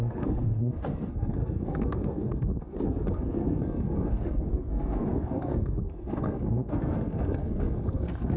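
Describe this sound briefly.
Wind buffeting the camera's microphones.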